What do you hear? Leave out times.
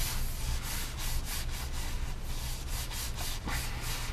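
Hands rubbing a sticker down onto a truck sun visor.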